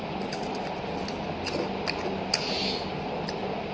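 Crispy fried papad being bitten and chewed close to the microphone: irregular sharp crunches and crackles, the loudest about two and a half seconds in, over a steady background noise.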